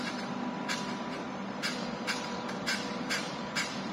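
Steady electrical and mechanical hum of electric trains standing at the platforms, with irregular sharp clicks two or three times a second.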